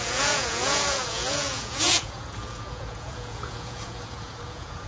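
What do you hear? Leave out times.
Camera drone's propellers buzzing, their pitch wavering up and down as the motors adjust.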